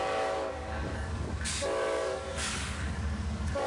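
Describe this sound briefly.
Freight locomotive horn on Union Pacific GE ES44AC-H UP 2750 sounding a long blast, a short one and a long one.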